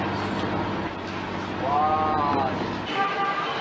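Street traffic: a vehicle engine drones steadily, with two short horn toots about two seconds in and a second later.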